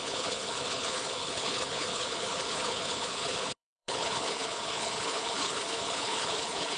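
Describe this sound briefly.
Power hacksaw running, its blade going back and forth through a rusty round bar held in the vice. It comes as three runs broken by two sudden cuts: the first has a fast, even rattle of strokes, the later two a steadier mechanical running sound.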